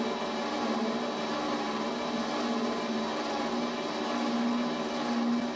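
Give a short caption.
Vevor mini lathe's brushed DC motor and spindle running at about 1300 rpm while taking a six-thousandths turning cut on round stock.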